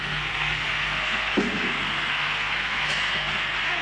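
Theatre audience applauding steadily as a carnival comparsa's choral piece ends, with a brief louder shout from the crowd about one and a half seconds in.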